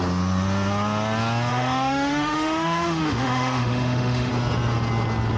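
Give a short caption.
Racing motorcycle engine heard from on board at speed on a track, its pitch climbing under acceleration and sagging as the rider slows for corners, with sudden drops in pitch at the gear changes.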